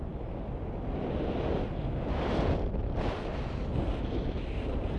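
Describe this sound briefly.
Airflow buffeting an action camera's microphone in paraglider flight.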